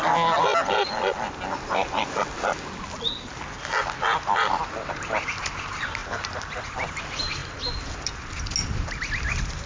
1348 Ottignies-Louvain-la-Neuve - Angry geese
During the time I pick up beer capsules for my neighboor, who is collecting this kind of objects, a huge herd of geese is coming to see me. The birds are very angry : fshhhhhh they said !
Ottignies-Louvain-la-Neuve, Belgium, 15 July 2017, ~08:00